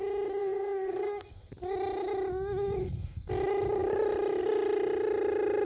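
A child's voice imitating a car engine with a buzzing "brrr", three held buzzes at a steady pitch. The last one starts about halfway through and is the longest.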